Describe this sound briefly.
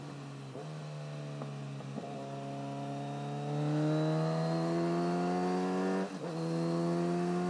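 Kawasaki Z900RS inline-four engine running through an Akrapovic titanium slip-on muffler with stainless-steel headers, heard from the bike while riding. The pitch climbs steadily in each gear and drops at each gear change, with stretches where the throttle is eased and the note falls.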